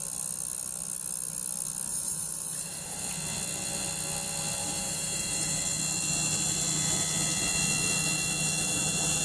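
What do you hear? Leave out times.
Small ultrasonic cleaner running with a small pump circulating its water: a steady electric buzz and hum.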